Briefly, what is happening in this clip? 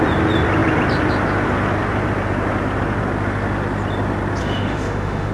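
Steady outdoor ambience.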